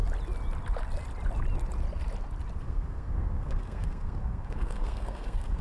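Small waves lapping and sloshing close to the microphone over a steady low rumble, with a few faint clicks.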